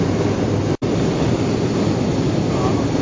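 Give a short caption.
Steady drone of a KC-130J Hercules tanker's turboprop engines and propellers heard from aboard the aircraft, with a strong low hum under rushing air noise.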